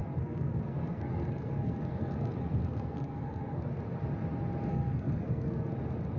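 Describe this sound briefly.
Steady road and engine noise of a car cruising at motorway speed, a dense low rumble of tyres on the road.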